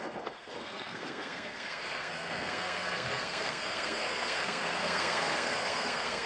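SUV engine revving under load as it pushes through water up to its doors, its wheels churning and throwing up water. The splashing builds over the first few seconds and eases just before the end.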